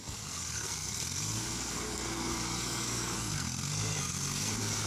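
Compact tractor engine running, its pitch dipping and rising briefly about three and a half seconds in, over the rush of water gushing out of a breached above-ground swimming pool.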